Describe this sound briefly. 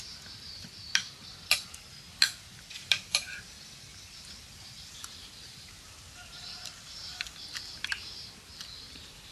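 Metal spoon clinking and scraping on a ceramic plate in sharp, scattered clicks as boiled duck egg and sauce are spooned up, with a steady high hiss behind.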